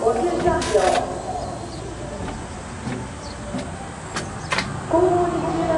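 Indistinct talking at the start and again near the end, with a quieter stretch of outdoor background noise between and a brief burst of noise about half a second in.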